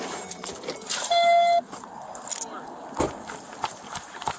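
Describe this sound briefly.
Bodycam microphone picking up an officer moving fast on foot: footfalls and the jostle of gear and clothing, with a man's voice.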